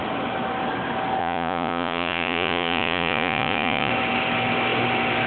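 Steady background hiss with a faint, even hum underneath; no distinct sound stands out.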